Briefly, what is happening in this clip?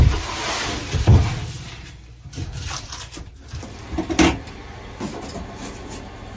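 Knocks and bumps from a thin wallboard ceiling panel and wooden trim being fitted overhead.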